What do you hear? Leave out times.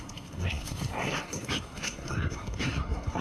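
Two dogs play-fighting, making short, irregular vocal outbursts in quick succession.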